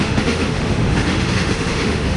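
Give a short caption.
Intermodal freight train's trailer-on-flatcar cars rolling past: a steady rumble of steel wheels on rail with a clickety-clack of the wheels over rail joints.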